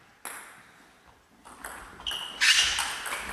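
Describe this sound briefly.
Table tennis ball struck back and forth in a rally.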